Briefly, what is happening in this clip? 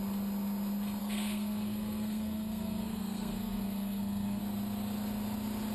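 Race car engine heard from inside the stripped cockpit, held at a steady high note under throttle.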